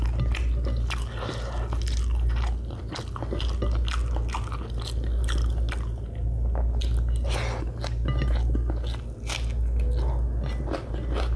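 A person chewing mouthfuls of egg biryani close to the microphone, with many sharp wet clicks from the mouth. A steady low hum runs underneath.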